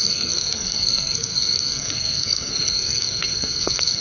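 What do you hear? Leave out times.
A steady night chorus of crickets, a high pulsing trill, with scattered sharp crackles and pops from a campfire burned down to glowing embers.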